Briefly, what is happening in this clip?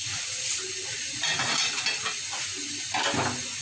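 Metal spatula scraping and clinking against a metal karahi as beef tripe with onions and spices is stirred, over a steady sizzle of frying. The stirring clatter comes in irregular strokes.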